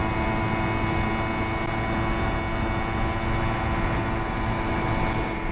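Simson two-stroke moped engine running at a steady speed while riding, with wind rumble underneath.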